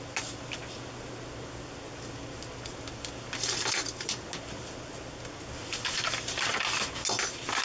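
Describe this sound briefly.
Paper being handled and cut with scissors through manila tag and old paper.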